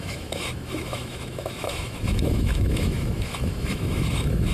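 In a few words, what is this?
wind noise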